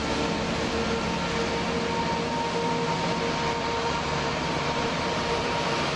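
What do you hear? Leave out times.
Class 170 Turbostar diesel multiple unit moving past under power.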